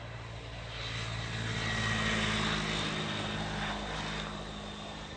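A steady low engine drone, with a rushing noise that swells for about three seconds and then fades.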